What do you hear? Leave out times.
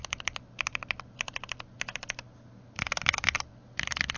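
Typing on a KBD8X MKII mechanical keyboard fitted with a mix of HK Gaming PBT and GMK ABS keycaps: runs of quick keystroke clacks in uneven bursts with short pauses between.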